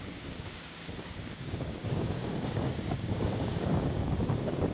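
Wind buffeting the microphone and water rushing and splashing along the hull of a small open boat under way at speed on choppy sea. The low buffeting grows heavier about two seconds in.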